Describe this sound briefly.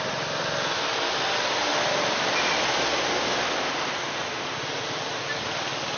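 A vehicle passing by.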